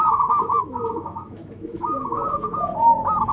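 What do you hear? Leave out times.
Zebra doves (perkutut) cooing in rapid, stuttering trilled coo phrases, the calls overlapping one another with hardly a pause. About five of the calls stand out louder than the rest.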